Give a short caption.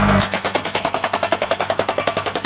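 Hydraulic breaker hammer on a JCB mini excavator pounding concrete in rapid blows, over the excavator's running engine.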